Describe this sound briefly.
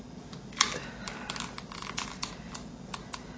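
Plastic iced-drink cups with lids and straws being handled and knocked together, giving scattered light clicks and crinkles.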